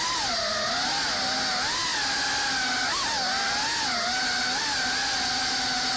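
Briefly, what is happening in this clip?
FPV quadcopter's electric motors and propellers whining, heard from the drone's onboard camera.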